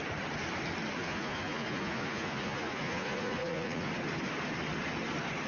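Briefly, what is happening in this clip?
Heavy rain pouring steadily, splashing on stone steps and paved ground.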